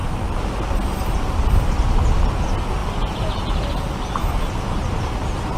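Wind rumbling on the microphone outdoors, with a few faint bird chirps.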